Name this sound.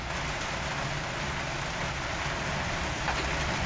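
rain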